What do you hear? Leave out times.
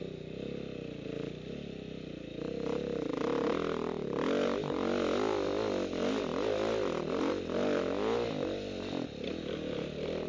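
Dirt bike engine revving hard and unevenly under load on a steep climb, its pitch rising and falling with the throttle.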